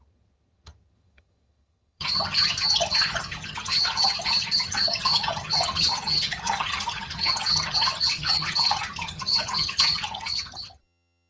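Hot-spring water pouring from a stone spout into a rock-lined bath: steady splashing and gurgling that starts suddenly about one and a half seconds in and cuts off near the end. Runs of quick, high chirps sound over the water.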